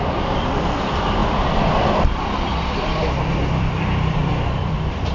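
Road traffic going by: a steady rushing noise that drops off about two seconds in, followed by a low engine hum, with faint talk underneath.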